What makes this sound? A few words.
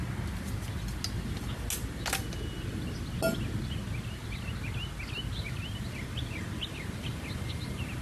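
outdoor ambience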